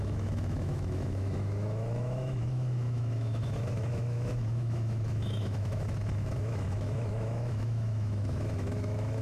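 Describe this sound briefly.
Sport motorcycle's engine running under way.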